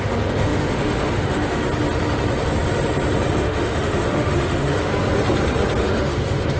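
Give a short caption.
Richpeace CNC heating-wire sewing machine running steadily as its head stitches a heating wire onto fabric: a continuous hum of several held tones over a dense mechanical noise.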